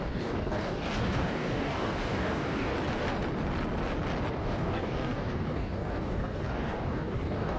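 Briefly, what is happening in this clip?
Steady wind rush over the microphone of a moving motorcycle, with the bike's engine running underneath.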